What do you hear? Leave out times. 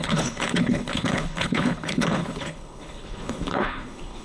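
Harley-Davidson WLA seat-post coil spring clicking and rattling against long-nose pliers as it is wound along its rod to set the post's length.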